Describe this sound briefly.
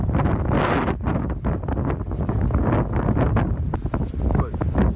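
Strong wind buffeting the microphone, a loud rumble that rises and falls with the gusts.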